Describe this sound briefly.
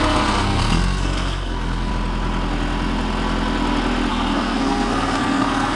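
Case 1840 skid steer's diesel engine running steadily.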